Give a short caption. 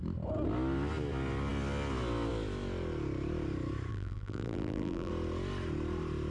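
Kawasaki KLX250 dirt bike with a 363 big-bore kit and full aftermarket exhaust, its single-cylinder four-stroke engine revving up and down as it rides off along a dirt track. The pitch rises and falls several times.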